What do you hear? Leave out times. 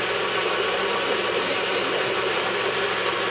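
NutriBullet personal blender motor running steadily, blending a berry mixture in its cup: a loud, even whir with a steady hum.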